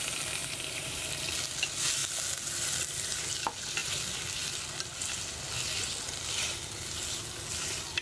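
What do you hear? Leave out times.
Sour bamboo shoots sizzling as they are stir-fried in hot oil and garlic in an aluminium pot, stirred with a wooden spatula, with an occasional sharp knock of the spatula on the pot.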